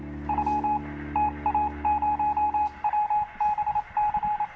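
Morse code-style beeping: a single-pitched tone keyed on and off in quick irregular groups of short and long beeps, like an old radio telegraph signal, over a steady low hum that stops about three seconds in.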